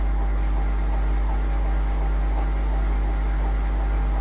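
Steady low electrical hum from the recording chain, with a few faint light ticks.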